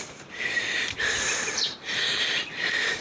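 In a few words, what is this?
breathing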